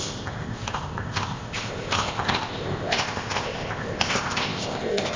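Table tennis rally: the ball clicking sharply off the bats and table, about two hits a second, louder from about halfway through as the players trade strokes from farther back.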